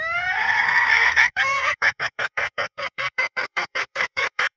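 Female junglefowl mating-solicitation call, used as a lure to draw in a rooster. It begins with a long drawn-out squawk that rises in pitch, then a short second call, then a quick run of even clucks at about five a second.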